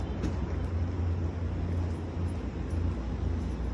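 Low, steady rumble of outdoor street ambience picked up on a phone microphone while walking, with a few faint ticks.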